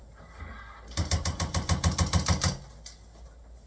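A rapid, even run of mechanical clicks, about ten a second, that starts about a second in and lasts about a second and a half.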